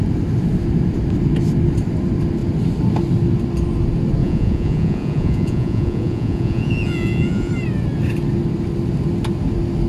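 Cabin noise inside an Airbus A380-800 moving on the ground: a steady low rumble of engines and wheels with a steady hum. From about six and a half seconds in, a brief high wavering whine rises and falls over it.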